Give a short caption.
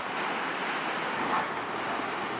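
Volvo EC 700B HR high-reach demolition excavator running steadily under load while its hydraulic concrete shear crushes hard, steel-reinforced concrete.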